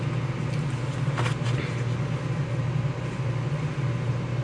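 Steady low mechanical hum of room background, with one faint, brief rustle about a second in.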